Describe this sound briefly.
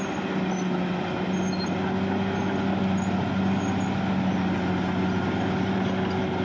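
Caterpillar D6R XL crawler bulldozer's diesel engine running steadily as the machine pushes dirt.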